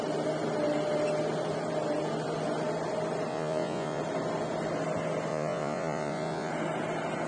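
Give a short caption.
Heavy machinery diesel engine running steadily.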